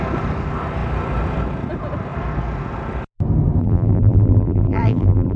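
Steady outdoor noise aboard a boat, with faint distant voices. After an abrupt cut it becomes the louder low rumble of road noise inside a moving car, with a voice heard briefly near the end.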